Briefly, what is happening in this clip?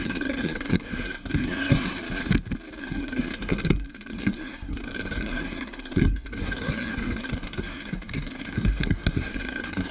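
Dirt bike engine revving up and down continually while being ridden over a rough forest single-track trail, with frequent sharp knocks and rattles from bumps.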